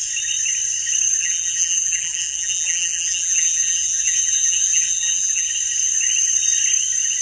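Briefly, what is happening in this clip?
Field insects chirping steadily in chorus.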